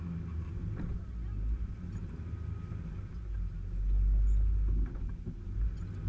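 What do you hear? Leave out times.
Off-road vehicle's engine running at low revs as it crawls over uneven forest ground.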